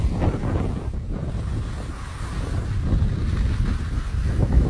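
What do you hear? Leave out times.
Wind buffeting the microphone on a fast ski run, with skis hissing and scraping over the snow through repeated turns.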